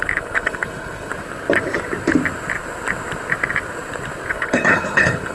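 Cookware being handled: a stainless steel steamer insert and pots knocking and clinking, with sharper metal clinks about one and a half seconds in and around four and a half seconds in, over scattered light ticks.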